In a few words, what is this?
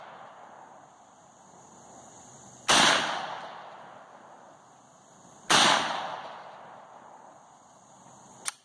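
rifle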